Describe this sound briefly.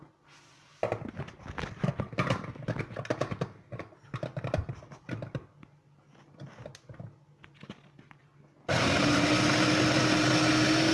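Quartered onions knock and clatter as they are packed into a glass food-processor bowl and the lid is fitted.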